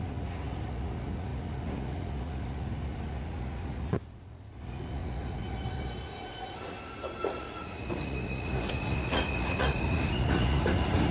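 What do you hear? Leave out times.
New York City subway train at a station after its doors close.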